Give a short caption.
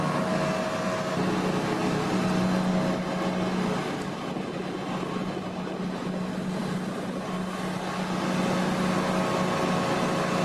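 Steady machinery drone on an aircraft flight line: a strong low hum with fainter, steady higher whines.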